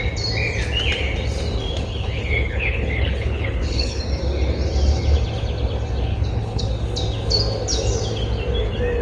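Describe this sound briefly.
Several songbirds singing and chirping at once, a busy spring bird chorus of short trills and chirps throughout, over a steady low rumble.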